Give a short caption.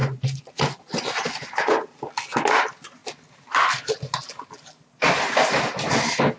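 Upper Deck hockey card packs being handled and torn open by hand, the wrappers crinkling and tearing in short irregular bursts.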